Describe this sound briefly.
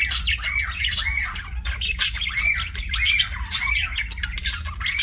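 Several budgerigars chattering and warbling without pause: rapid strings of short chirps, broken often by sharp squawks.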